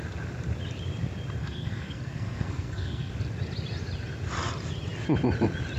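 Riverbank outdoor ambience: a low steady rumble with faint bird calls. About five seconds in comes a short run of falling animal calls.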